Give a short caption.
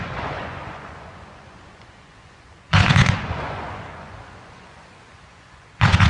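Firework cake firing fanned volleys of comets.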